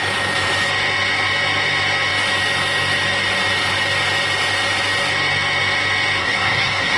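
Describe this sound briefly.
Belt-driven bench buffing machine running steadily with a constant high whine, while a small metal part is held against its spinning cloth mop.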